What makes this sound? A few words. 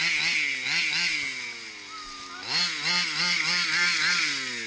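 RC car engine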